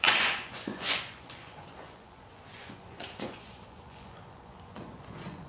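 Workshop handling noises: a few sharp clunks and scrapes in the first second and a half as a tool is set down on a metal workbench and a wheelchair wheel is picked up, then a softer knock or two about three and a half seconds in as the wheel is brought to the generator's axle.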